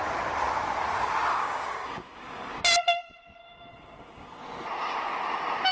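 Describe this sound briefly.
Passing trains sounding many short horn blasts, several in quick succession in places, with the rushing noise of the trains between them. The background changes abruptly several times where separate recordings are cut together.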